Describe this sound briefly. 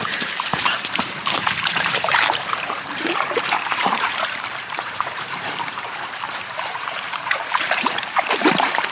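Shallow rocky creek trickling. Footsteps rustle through dry leaves, and small dogs' paws splash and patter as they wade into the water.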